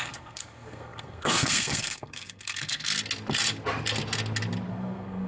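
Spring-powered toy Mk3 grenade landing in a cardboard box: a sharp knock about a second in, then a quick scatter of small hard clicks and rattles that die away over about two seconds.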